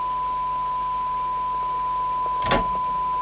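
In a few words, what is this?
test tone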